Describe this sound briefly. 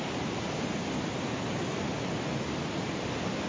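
Stormy sea surf breaking offshore and washing up the sand, a steady, even roar of water.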